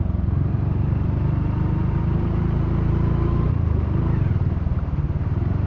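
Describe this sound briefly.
Small motorcycle's engine running steadily as it is ridden along a wet road. Several short, high, rising chirps cut in over it now and then.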